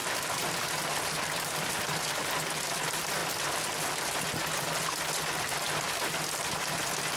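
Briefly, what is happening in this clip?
Steady rain falling and pattering on surfaces, with many small drips over a steady low hum.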